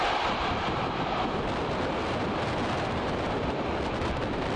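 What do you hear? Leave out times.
A Green Cargo Rc4 electric locomotive and its long container freight train running past at a distance.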